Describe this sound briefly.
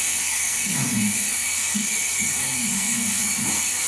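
Bathroom sink tap running steadily into the basin, with a few short sounds of a man rinsing his mouth and spitting over it.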